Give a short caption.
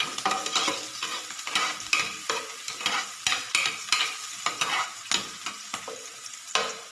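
Diced beef frying in hot oil in a nonstick pan, sizzling steadily, while a spoon stirs it with frequent scrapes and taps against the pan.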